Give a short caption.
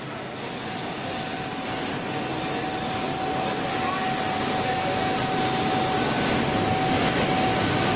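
Dense, steady industrial noise from a Fuchs 45-tonne UHP electric arc furnace just after a scrap charge, with a steady high whine through it. The noise grows louder throughout.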